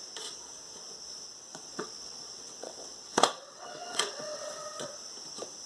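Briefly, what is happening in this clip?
Irregular clicks and knocks of steel pliers against a spin dryer's metal motor and housing as a rubber motor mount is forced into place.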